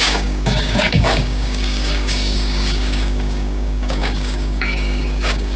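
A few light knocks and rubbing as a balsa model-plane fuselage is handled and set down on a workbench, over a steady electrical hum.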